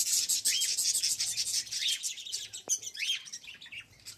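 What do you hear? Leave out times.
A flock of budgerigars chattering.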